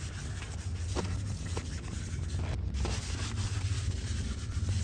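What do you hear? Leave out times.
A stiff-bristled brush scrubbing foam cleaner over a Porsche Boxster 986 aluminum engine block: continuous rough rubbing with a few light knocks.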